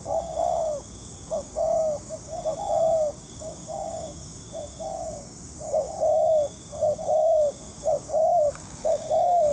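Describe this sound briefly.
Spotted doves cooing.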